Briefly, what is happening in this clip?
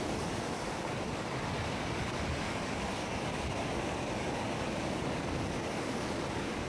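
Ocean surf: a continuous rush of waves breaking and washing in, swelling and easing.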